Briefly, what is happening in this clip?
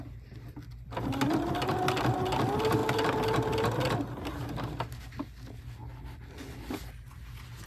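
Electric sewing machine stitching in three separate runs with pauses between. Each run's motor whine steps up in pitch as the machine picks up speed.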